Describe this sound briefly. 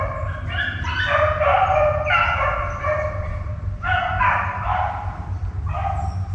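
A pack of rabbit hounds baying as they run a rabbit's track, with several drawn-out, overlapping cries one after another.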